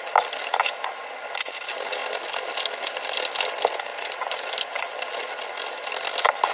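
Flannel cloth rubbing briskly over the toe of a polished leather shoe, a soft, steady brushing. A few sharp clicks sound over it, the loudest about half a second in and about five seconds in.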